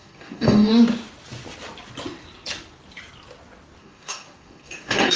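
Eating at a table: scattered light clicks of cutlery on plates and mouth noises, with a short vocal sound about a second in and a louder one near the end.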